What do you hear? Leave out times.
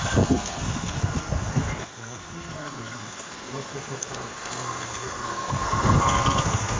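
Small-gauge garden railway trains running: a locomotive and wagons roll past, their wheels rumbling and knocking on the rails.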